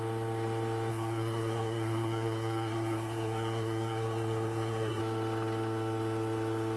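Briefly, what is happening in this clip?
Small ultrasonic cleaner running with coins in its water tank: a steady electric buzzing hum.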